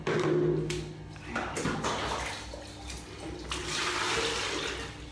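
Rinse water being changed in a plastic bucket: water splashing and being ladled with a plastic dipper, with a few knocks of plastic. Water runs steadily for about a second and a half near the end, followed by a sharp knock.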